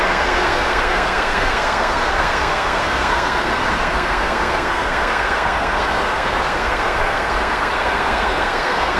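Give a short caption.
Container train wagons rolling away along the track.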